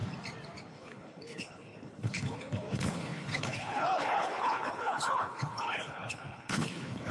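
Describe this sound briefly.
A volleyball being struck hard in a rally.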